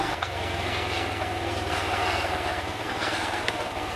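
Royal Enfield Himalayan's single-cylinder engine running steadily at low revs, with no revving.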